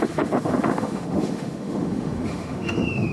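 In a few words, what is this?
bird call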